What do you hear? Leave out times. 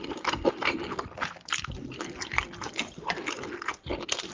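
A person eating black-bean-sauce ramen noodles: wet chewing, smacking and small clicks throughout.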